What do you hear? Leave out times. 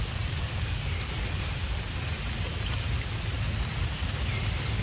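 Rain falling on wet stone paving: a steady hiss with scattered drip ticks, over a steady low rumble.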